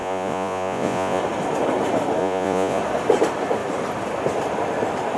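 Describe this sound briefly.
Express train coach running at speed, heard through an open window: steady rumble and clatter of wheels on the rails.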